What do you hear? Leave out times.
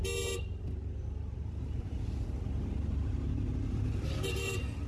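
Street traffic.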